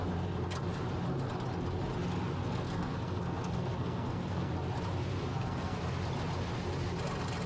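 Steady rumble and rushing noise of a kiddie roller coaster car running along its track at speed, loud and unbroken throughout.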